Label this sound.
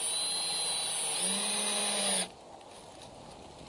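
walkie-talkie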